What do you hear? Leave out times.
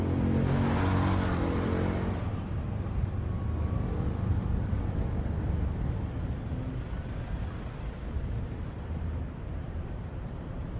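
Busy city street traffic: car and motorbike engines run steadily.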